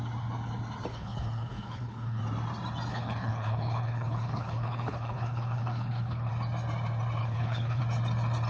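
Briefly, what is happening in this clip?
Heavy earthmoving machinery's diesel engine running steadily.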